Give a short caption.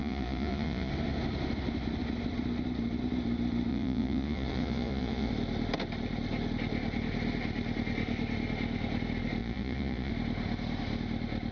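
Honda CB1000SF's inline-four engine running on the road.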